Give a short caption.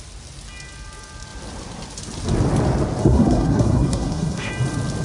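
Steady rain falling.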